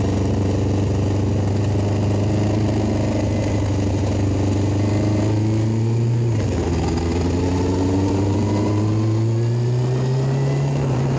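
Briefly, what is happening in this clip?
Motorcycle engine running at low road speed.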